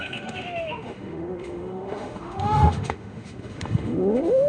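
Cats meowing three times: a long, arching meow, a short one a little before three seconds in, and a rising meow near the end.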